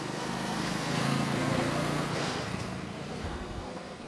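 A motor vehicle's engine passing close by over general street noise, growing louder to a peak in the middle and then fading away.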